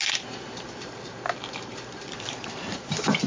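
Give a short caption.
Kitchen handling sounds while iced coffee is made in a ceramic mug: clinks and knocks of ice and utensils against the mug and liquid pouring in.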